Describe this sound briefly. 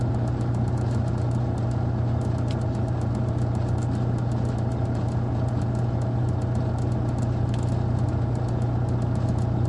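Detroit Diesel Series 60 diesel engine of a 2002 MCI D4500 coach bus running steadily at an even speed, heard from aboard the bus, with no revving or jake brake in this stretch.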